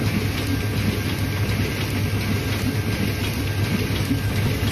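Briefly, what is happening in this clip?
Zhongye sheet-fed offset printing press running steadily, feeding and delivering printed sheets: an even mechanical running noise with a low hum underneath and a faint steady whine.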